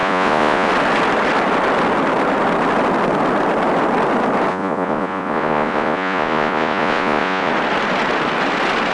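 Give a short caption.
A large blaze of burning dry vegetation: a steady, loud rushing noise.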